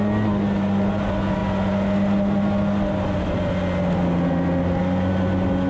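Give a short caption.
Polaris snowmobile engine running steadily under way.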